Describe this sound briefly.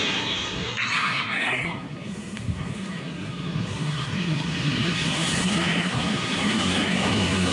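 Street traffic of small motor vehicles passing, including a motorcycle tricycle's engine.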